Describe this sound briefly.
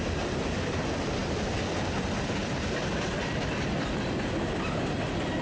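Freight train of covered hopper cars rolling past at close range, a loud, steady rumble and clatter of steel wheels on the rails.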